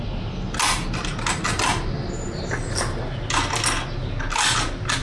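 Metallic clicks and clacks of a Mauser bolt-action rifle being loaded and its bolt worked, with two sharper clacks about a second in and near the end.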